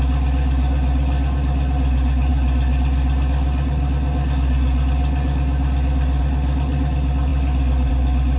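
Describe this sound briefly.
Chevy 350 small-block V8 idling steadily.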